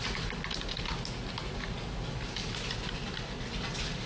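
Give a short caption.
Computer keyboard typing.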